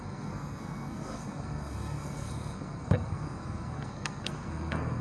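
A steady low hum, with a few sharp clicks and knocks from about three seconds in as a man settles at a desk and handles the base of a gooseneck microphone.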